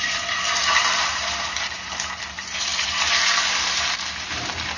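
Ring-shaped potato-and-poha vadas sizzling as they shallow-fry in hot oil in a pan. The sizzle starts suddenly as the first vada goes in and then holds steady.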